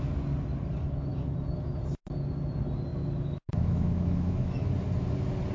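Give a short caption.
Steady low running hum and rumble of a public-transport vehicle, heard from inside its cabin.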